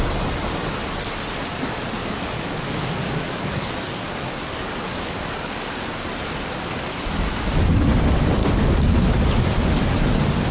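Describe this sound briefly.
Steady rain with thunder.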